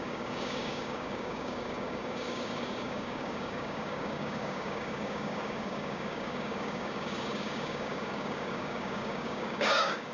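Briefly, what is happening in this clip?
Steady drone of a Scania N94UA articulated city bus's engine and road noise, heard from inside the moving bus.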